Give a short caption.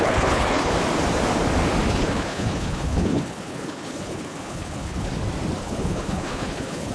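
Sea waves breaking and washing up a sandy beach, a steady surf that swells and eases with each wave.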